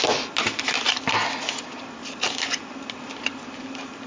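Stiff cardstock being handled and shifted on a cutting mat, with a glue bottle set down: a cluster of rustles and taps in the first second and a half, then a few scattered light taps.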